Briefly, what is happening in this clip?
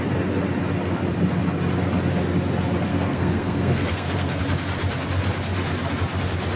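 Corn combine harvester running while harvesting maize: a steady engine drone under the dense mechanical clatter of the machine at work.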